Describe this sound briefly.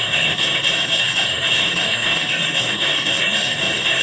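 Aircraft cockpit stall warning sounding continuously.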